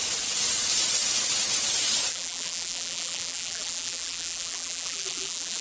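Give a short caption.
Shower water running.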